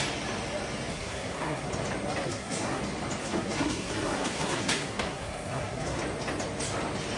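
Semi-automatic paper box gluing and forming machine (PC850A) running steadily, with a low hum under sharp mechanical clacks at short, irregular intervals as it forms the boxes.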